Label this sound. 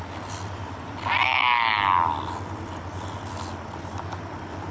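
voice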